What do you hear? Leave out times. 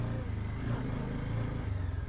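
Bajaj Dominar 400's single-cylinder engine running under way at low road speed.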